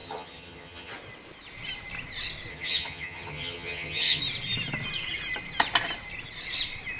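Small birds chirping and twittering, many short calls overlapping, over a steady thin high tone, with a short sharp knock about five and a half seconds in.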